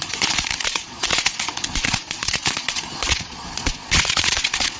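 Fireworks going off: a dense, irregular run of sharp cracks and pops from a ground fountain firework throwing up crackling sparks and bursting stars.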